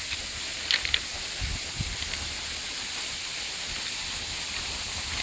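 Footsteps crunching on railway track ballast, a few crisp steps, with wind rumbling on the microphone over a steady high outdoor hiss.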